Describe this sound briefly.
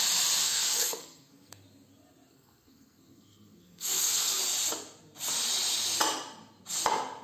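Steam hissing in bursts from the vent of a Prestige aluminium pressure cooker as its whistle weight is lifted, letting out the remaining pressure.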